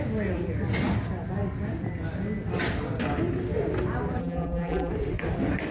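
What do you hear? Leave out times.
Wire shopping cart rattling, with scattered clicks and clinks as clothes, caps and a plastic hanger are shifted around in it, over faint background voices.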